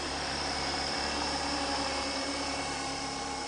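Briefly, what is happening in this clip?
Align T-REX 450 electric RC helicopter flying low: the steady high whine of its electric motor and gears over the whir of the rotor blades, the pitch drifting slightly as it manoeuvres.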